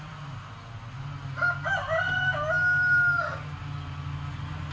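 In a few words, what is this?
rooster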